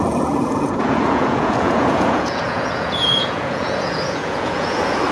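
Steady outdoor background rumble, like distant traffic, with a single short high chirp a little after halfway.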